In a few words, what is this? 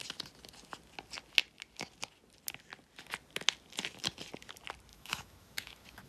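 eyeshadow crushing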